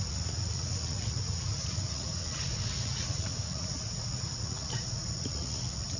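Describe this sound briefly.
Steady, high-pitched drone of an insect chorus over a low, steady rumble.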